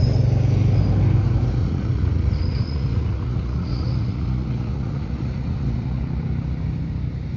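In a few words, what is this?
vehicle engine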